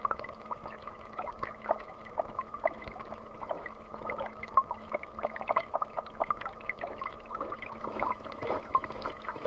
Filotas, Greece - Underwater
Recording with aquarian h2
Περιφέρεια Δυτικής Μακεδονίας, Αποκεντρωμένη Διοίκηση Ηπείρου - Δυτικής Μακεδονίας, Ελλάς, January 2022